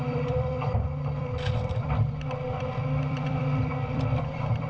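Doosan Solar 255 LC-V excavator's diesel engine running steadily under hydraulic load while its hydraulic shear crushes and splits scrap timber: sharp cracks and snaps of breaking wood over the engine drone, a cluster about one and a half to two seconds in and more scattered after.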